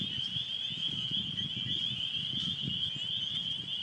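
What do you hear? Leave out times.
Chorus of spring peepers: many frogs giving short, high, rising peeps at once, blending into a steady shrill ringing.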